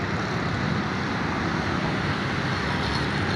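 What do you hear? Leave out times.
Steady street traffic noise.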